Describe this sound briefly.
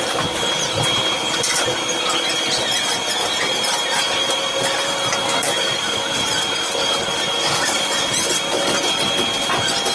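Electric arc welding on 2x2 galvanized steel tube studs: a continuous crackling arc under a steady high whine, with a few sharp clicks.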